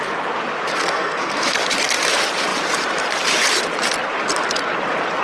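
Creek water running steadily. From about a second in until near the end there are uneven crackling rustles of dry fallen leaves as a hand searches through them at the water's edge.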